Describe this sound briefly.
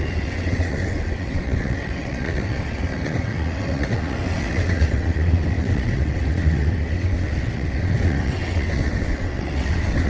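Double-stack intermodal well cars of a freight train rolling past at track side: a steady low rumble of steel wheels on rail with a continuous high-pitched wheel squeal running over it.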